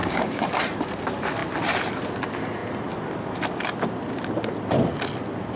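Scuffling, clothing rustle and knocks as a man is hauled out of a car's driver's seat and dropped to the pavement, with one heavy thump about five seconds in. The scuffle cuts off just before the end.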